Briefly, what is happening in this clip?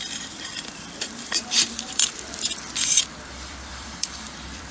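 A metal knife clinking against a metal skewer and a grill pan as grilled chicken pieces are slid off the skewer.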